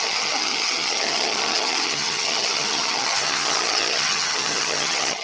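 Steady rushing machinery noise of a running rubber extrusion and microwave vulcanization line. A little before the end, the sound changes abruptly and the high hiss drops away.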